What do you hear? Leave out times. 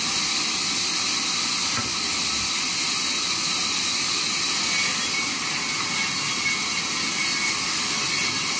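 Large vertical band saw running as boards are pushed through its blade to rip them into strips: a steady hissing sawing noise that keeps an even level throughout.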